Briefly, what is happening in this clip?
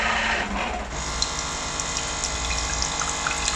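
Okka Turkish coffee machine brewing.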